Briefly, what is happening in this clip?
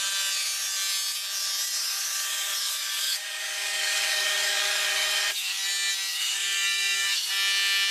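Thickness planer running and taking boards through, a steady loud motor whine over the rasping of the cutterhead on wood.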